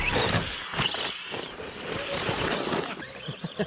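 Arrma Fury RC short-course truck's brushed electric motor whining as it drives, the pitch rising and falling about a second in.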